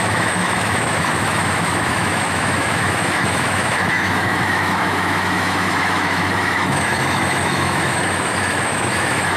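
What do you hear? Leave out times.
Truck-mounted borewell drilling rig running steadily while it drills: engine and air compressor drone under the hiss of air blowing rock cuttings up around the drill pipe, with a high whine that cuts in and out several times.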